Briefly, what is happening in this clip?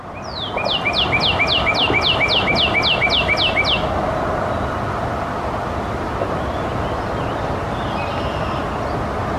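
Male northern cardinal singing one phrase.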